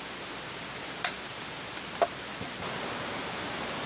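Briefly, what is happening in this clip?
A steady rushing hiss.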